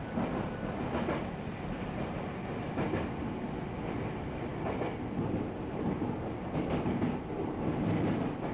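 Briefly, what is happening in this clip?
313 series electric train running on the rails, heard from the cab.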